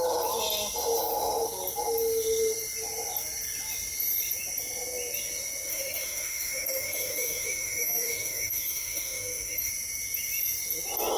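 Distant mantled howler monkeys howling, in rough pulsing bouts that fade in the middle and swell again near the end, over a steady high-pitched chorus of cicadas and other insects.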